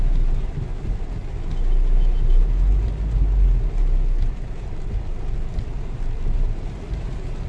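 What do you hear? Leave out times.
Heavy monsoon rain falling on a car's roof and windshield, heard from inside the cabin over the car's steady low rumble in slow traffic.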